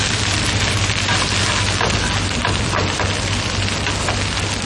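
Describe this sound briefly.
Food sizzling steadily as it fries in a pan, with scattered small crackles and pops.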